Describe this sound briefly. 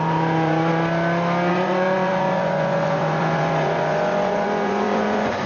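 Audi Sport Quattro S1's turbocharged five-cylinder engine, heard from inside the cabin, pulling at steady revs with its pitch slowly rising.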